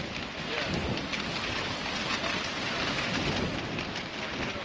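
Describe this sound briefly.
Wind gusting on the microphone as an uneven low rumble, over sea waves washing against a rocky shore.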